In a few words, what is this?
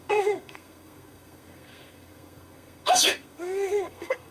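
sneeze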